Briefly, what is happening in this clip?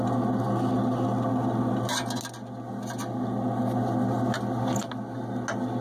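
Soldering work on a circuit board: a steady low hum throughout.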